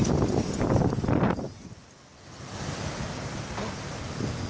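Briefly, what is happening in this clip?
Wind gusting on the microphone over a steady hiss of ocean surf.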